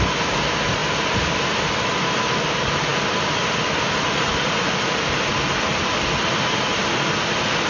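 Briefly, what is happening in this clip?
Dryer blowers of a WashTec SoftWash rollover car wash running, a steady rushing air noise as the gantry travels along the car.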